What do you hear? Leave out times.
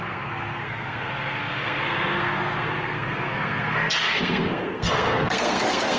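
Gunfire in urban combat.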